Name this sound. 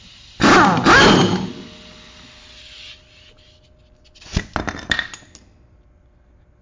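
impact wrench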